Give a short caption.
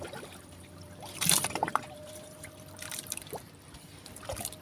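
Water lapping and trickling against the side of a small boat, with a few brief splashes.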